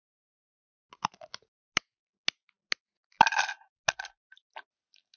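Chunks of dark chocolate dropped into a small white pot: a few single sharp clicks, then a clattering handful about three and a half seconds in, and a few lighter ticks after.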